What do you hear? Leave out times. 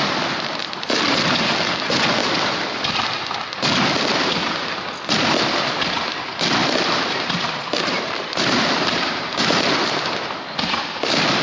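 Starmine fireworks: shells launching and bursting in quick, continuous succession, a dense barrage of sharp reports close together with no pause.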